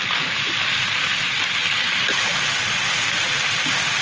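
Chopped meat and onions sizzling in hot oil in a large wok, stirred with a metal spatula; the frying is a steady hiss with a few sharp clicks scattered through it.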